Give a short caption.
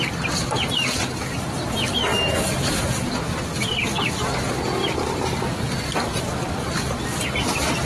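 Chickens clucking in short scattered calls, with a few sharp clicks and a low steady hum underneath.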